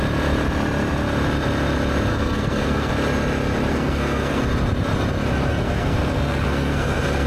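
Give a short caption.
Yamaha Grizzly ATV engine running steadily under way on a paved road.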